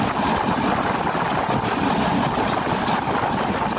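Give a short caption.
Passenger train running at speed, heard from an open carriage doorway: a steady, loud rumble and rattle of wheels on the rails.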